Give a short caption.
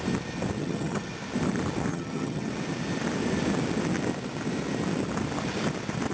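Caterpillar 637E scraper and D8R bulldozer diesel engines running hard under load while the dozer push-loads the scraper: a loud, steady, heavy engine drone with a faint high whine coming and going.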